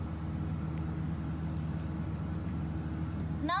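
A steady low hum, with a woman's voice starting near the end.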